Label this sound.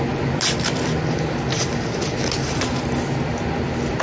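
camera handling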